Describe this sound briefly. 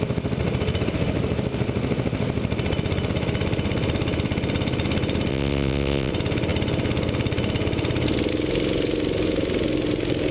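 Go-kart engine running steadily as the kart drives round the track, a dense engine drone that holds fairly even throughout.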